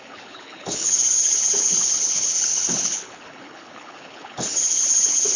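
Two long, steady, high-pitched buzzing calls, each over two seconds long, the second starting about a second and a half after the first stops, over a steady wash of running water.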